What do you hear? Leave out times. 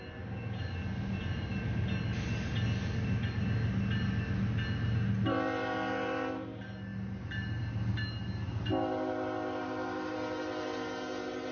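Canadian National diesel locomotive's air horn sounding long, long, short, long, the grade-crossing signal.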